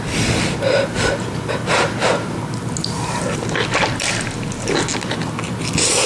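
Mouth sounds of biting and chewing king crab leg meat with melted cheese, eaten by hand: scattered soft, wet clicks and smacks.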